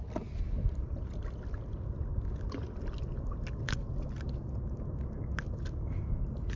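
Scattered small clicks and scrapes of hands handling a trout and threading it onto a fish stringer, with a brief louder rustle right at the start. A steady low rumble runs underneath.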